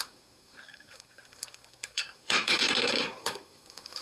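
Plastic airbox of a protein skimmer being unscrewed and handled: a few faint clicks, then a loud rattling clatter of plastic on a hard surface about two and a half seconds in, lasting about a second.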